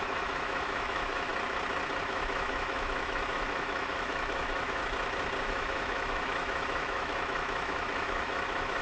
Dworcowa, Gorzów Wielkopolski, Polska - SU42 train after modernization.
SU42 train after modernization standing on the platform. The recording comes from a sound walk around the Zawarcie district. Sound captured with ZOOM H1.
lubuskie, RP, 13 August 2019